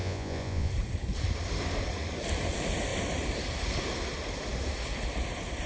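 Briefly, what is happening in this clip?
Small waves washing onto a sandy shore, with wind rumbling on the microphone.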